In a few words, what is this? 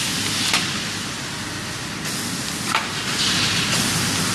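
paper feeder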